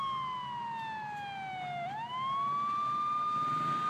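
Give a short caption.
Police car siren wailing: the pitch sweeps up quickly, holds.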